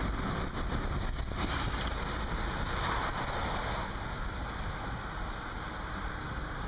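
Cabin noise of a car cruising along: a steady low rumble of tyres and engine with a hiss of wind.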